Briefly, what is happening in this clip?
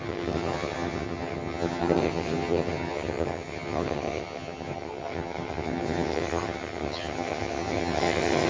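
Sea surf breaking and washing up the sand in a continuous rush, with wind buffeting the microphone.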